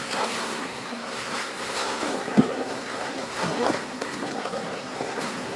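Water splashing and sloshing in a shallow lagoon as buckets of water are scooped and thrown over bathing elephants, with one sharper smack about two and a half seconds in.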